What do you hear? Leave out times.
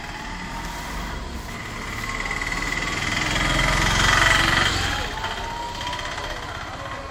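An emergency-vehicle siren wailing, its pitch slowly rising and falling, over a steady low traffic rumble.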